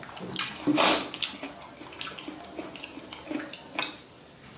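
Mouth sounds of eating and drinking: chewing and wet mouth noises, with one loud breathy burst about a second in, then sips and swallows from a drink can.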